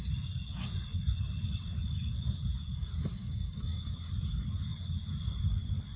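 A constant high-pitched insect drone over a steady low rumble, with a few faint ticks and a short falling squeak near the end.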